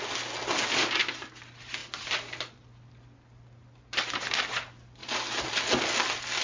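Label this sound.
packing paper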